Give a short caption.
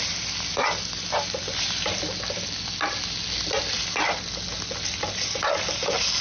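Thinly sliced beef sizzling in a hot frying pan while a metal spatula scrapes and clicks against the pan as it stirs.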